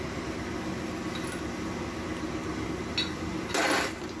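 A faint click, then a single loud metallic clank with a short ring about three and a half seconds in, as a metal automatic-transmission part is handled or set down on the bench, over a steady low hum.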